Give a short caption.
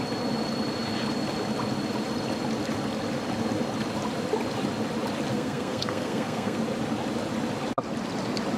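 Stream water running steadily in a continuous rushing wash.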